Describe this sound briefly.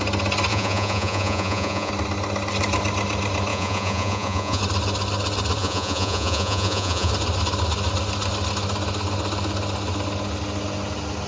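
Pillar drill running, its 35 mm Forstner bit boring a concealed-hinge cup hole into plywood: a steady motor hum under the rasp of the cutting.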